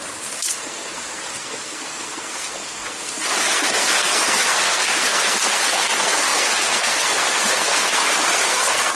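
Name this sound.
river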